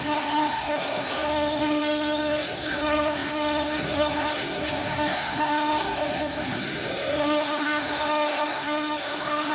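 CNC router spindle running with a steady whine as its small end-mill bit cuts grooves into a wooden panel.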